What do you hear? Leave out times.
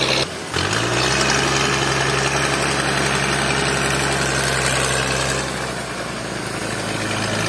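Toyota forklift engine running while it moves a large log, its pitch rising and falling several times as it is revved.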